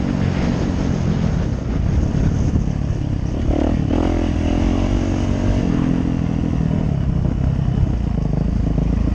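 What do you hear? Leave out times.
Yamaha YZ450F dirt bike's four-stroke single-cylinder engine under way, its pitch rising and falling as the throttle is opened and closed. Recorded on a helmet camera, with constant rushing noise.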